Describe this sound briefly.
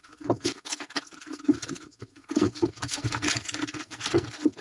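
Paint-stiffened masking paper and tape crinkling and tearing as they are peeled off a freshly spray-painted 3D-printed plastic part. Faint, irregular crackles and rustles with short pauses.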